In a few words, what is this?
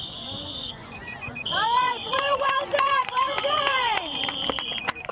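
whistle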